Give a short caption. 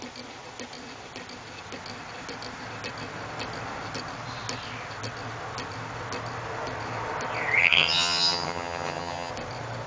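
Three-piece fermentation airlock ticking steadily as CO2 from the actively fermenting IPA bubbles through the water and rattles the cap.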